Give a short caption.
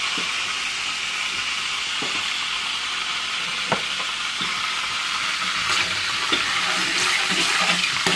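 Cumin seeds and whole spices (black peppercorns, cinnamon, cloves) sizzling in hot oil in a stainless steel karahi, with a metal spoon stirring and clicking against the pan now and then.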